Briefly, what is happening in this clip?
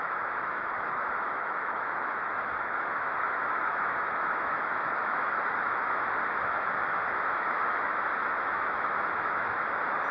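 Steady, even rushing noise of wind and surf on an open sandy beach, with no distinct waves or strokes.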